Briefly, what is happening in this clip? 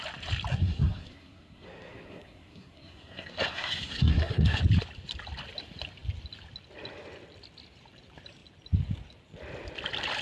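Hands splashing and sloshing in shallow muddy water in irregular bursts, with low thuds, as a fishing net is worked through the water by hand.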